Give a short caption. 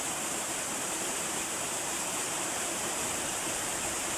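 Water rushing steadily into a canal lock through its open paddles.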